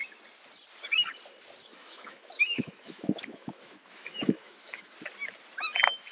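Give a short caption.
Several birds singing and calling.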